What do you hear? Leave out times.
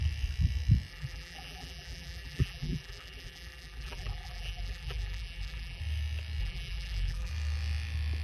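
Low-noise cordless pet clipper buzzing steadily as it trims a small dog's muzzle hair.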